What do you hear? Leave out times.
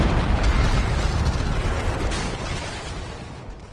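Explosion-like rumbling blast.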